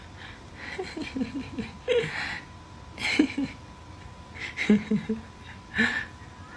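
Soft, breathy human chuckles in short, separate bursts, about five of them.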